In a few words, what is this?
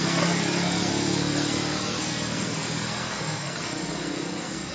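vehicle engine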